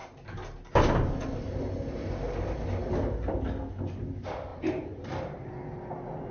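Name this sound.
elevator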